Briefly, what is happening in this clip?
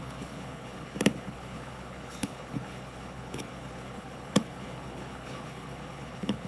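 Small screwdriver clicking and scraping on a relay module's screw terminals as a wire is clamped in. About a dozen scattered sharp clicks and taps, over a steady low hum.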